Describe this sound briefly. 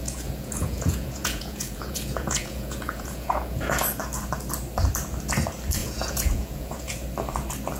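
Shih Tzu eating chopped hard-boiled egg from a hand: faint, irregular chewing and mouth clicks.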